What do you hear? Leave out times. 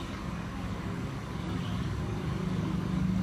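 Workshop lathe running with a steady low mechanical hum.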